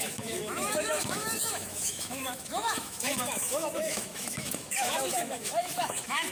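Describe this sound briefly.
Players' voices calling and shouting across a basketball court during play, mixed with scattered sharp knocks from footfalls and the ball on the concrete.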